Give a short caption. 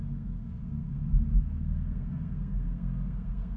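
In-cabin driving noise of a Subaru Impreza with a turbocharged flat-four engine: a steady low rumble of engine and road while cruising, swelling briefly a couple of times.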